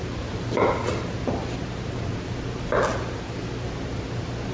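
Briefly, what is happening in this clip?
Santoku knife cutting carrot and cucumber into sticks on a bamboo cutting board.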